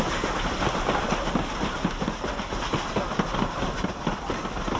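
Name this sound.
steam locomotive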